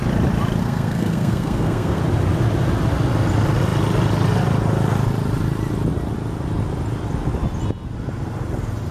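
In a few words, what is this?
road traffic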